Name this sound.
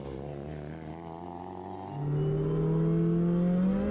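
car engine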